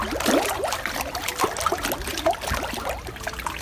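Thick, slime-like gelled bath water sloshing, with many small wet splats and drips as a person moves her arms and legs in it.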